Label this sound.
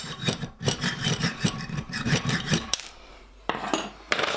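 torch, hand tool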